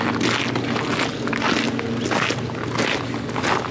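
Footsteps crunching on gravel, about two steps a second, with a faint steady low hum underneath.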